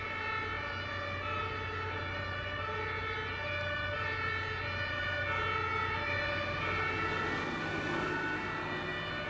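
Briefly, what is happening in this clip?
German two-tone emergency sirens (Martinshorn) on vehicles driving on blue lights, stepping back and forth between a high and a low note.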